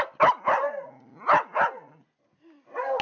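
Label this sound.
dog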